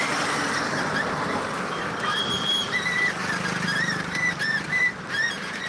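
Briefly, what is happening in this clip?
Steady traffic and road noise from riding along a street, with many short, high squeaks scattered through it.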